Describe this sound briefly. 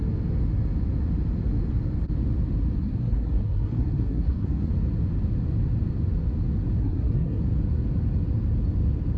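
Steady, loud low rumble inside a jet airliner's cabin on approach to landing: engine and airflow noise heard through the window seat.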